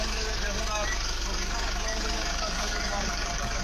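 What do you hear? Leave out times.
Tata 1109 bus's diesel engine idling steadily, running again after a replacement ECM and new starter and power relays were fitted.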